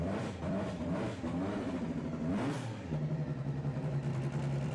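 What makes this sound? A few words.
car engine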